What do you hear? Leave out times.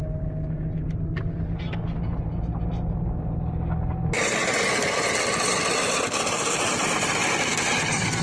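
A car's engine and road noise heard from inside, a steady low drone with a few faint clicks.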